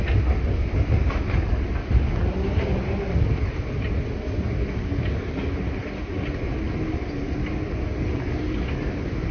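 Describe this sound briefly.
Airport moving walkway running, a steady low rumble with a faint rattle of its treads.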